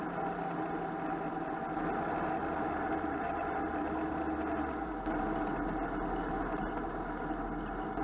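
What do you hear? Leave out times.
Motorcycle engine running at road speed, heard from a handlebar-mounted camera along with wind and road noise.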